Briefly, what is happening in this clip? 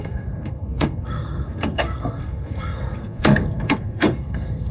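Plastic trim cover beside a Toyota Tundra's headlight being pulled off by hand: a string of sharp clicks and snaps as its plastic clips release.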